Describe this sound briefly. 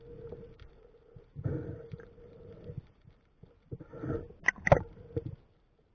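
Muffled underwater sound through a camera housing: irregular swells of water movement and bubbling, with a few sharp clicks.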